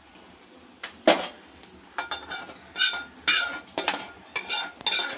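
Metal scraping and clinking as the last of a hot oil tempering is scraped out of a kadai into a steel vessel of curd: one sharp click about a second in, then a series of quick scrapes with a slight metallic ring.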